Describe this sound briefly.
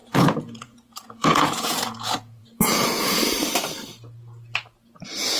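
Handling noise: paper rustling as sheets are moved, with a few short sharp knocks of objects being shifted and set down.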